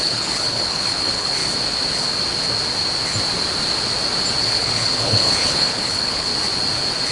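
Night insects, crickets, chirring in one steady, unbroken high trill. Two soft, low bumps come through faintly about a third and two-thirds of the way in.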